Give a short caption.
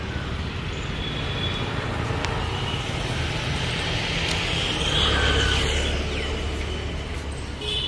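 Outdoor ambience: a steady noise of road traffic with a low rumble.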